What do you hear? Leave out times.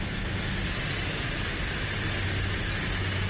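de Havilland DHC-3 Otter turboprop's engine and propeller heard from inside the cabin while climbing after takeoff.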